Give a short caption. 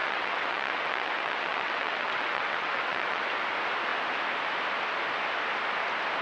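Steady, even rushing noise.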